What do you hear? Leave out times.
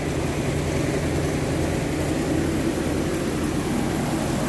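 Rice mill machinery running steadily while milling paddy into rice: a loud, continuous machine hum.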